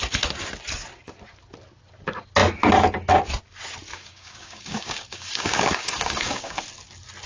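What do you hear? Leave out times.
A mailed package being torn open by hand: tearing and crinkling of its wrapping in runs.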